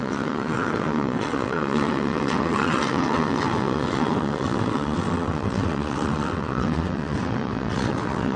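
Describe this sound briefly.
Freight train of double-stack container cars and autorack cars rolling past at close range: a steady rumble of wheels on rail.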